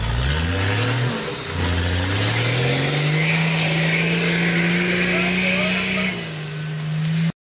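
Off-road competition truck's engine revving hard under load: the revs climb, dip once, then climb again and hold high for several seconds, easing slightly near the end before the sound cuts off abruptly.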